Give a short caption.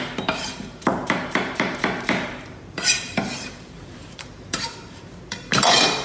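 Chef's knife slicing radishes on a plastic cutting board.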